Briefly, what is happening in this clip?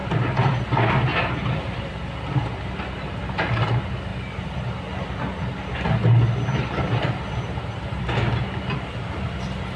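Kobelco excavator's diesel engine running steadily, with irregular clanks and scrapes as its bucket works in rocks and gravel.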